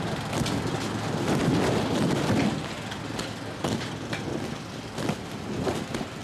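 High wind gusting against a pit tent, the tent fabric flapping and snapping against its metal frame in irregular cracks over a steady rush of wind.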